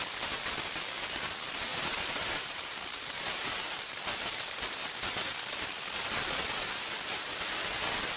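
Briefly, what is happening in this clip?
A steam cleaner's nozzle jets steam onto a wall-mounted air conditioner's evaporator coil, making a loud, steady hiss.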